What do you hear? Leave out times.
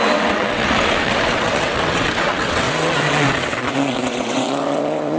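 Rally cars at full throttle on a hillclimb stage, the engine note climbing and dropping sharply with each gearshift and lift for the bends.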